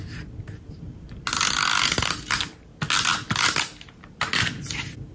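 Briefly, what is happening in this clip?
Adhesive tape runner drawn across cardstock in a few short strokes.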